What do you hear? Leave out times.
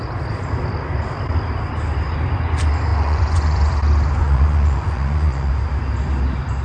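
Outdoor ambience by a wooded lakeshore: insects keep up a steady high-pitched drone over a low wind rumble on the microphone and the rustle of trees.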